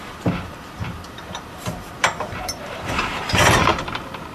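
Square steel tube of a Reese Towpower canoe loader clinking and knocking against its square steel socket on the hitch mount as it is fitted and slid down into it. There are a few light metal clicks, then a louder rattling scrape a little past halfway.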